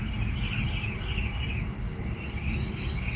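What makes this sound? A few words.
cricket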